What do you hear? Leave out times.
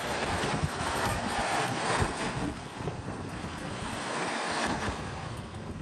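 Sea waves washing onto a beach, with wind rumbling on the microphone.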